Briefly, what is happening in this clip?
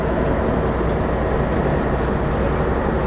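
Bus engine and road noise heard from inside the bus, a steady low drone as it drives along at speed, with a few short knocks or rattles along the way.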